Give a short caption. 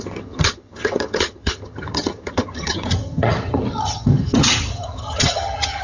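Clicks, clinks and knocks of a homemade steel clamp of bent flat bar, threaded rod and wing nuts being handled and lifted off a wooden desk.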